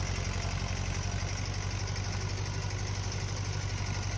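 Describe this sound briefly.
1964 David Brown tractor's engine running steadily while it pulls a harrow, heard from the driver's seat close to the exhaust stack. Its note holds even throughout, with no revving or change of load.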